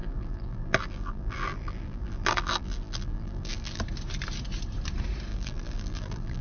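A drinking straw being stripped of its wrapper and pushed down through the plastic lid of a milkshake cup: a run of crinkles, scrapes and sharp clicks, the loudest about a second in and around two and a half seconds in. Under it is a steady low hum inside the car.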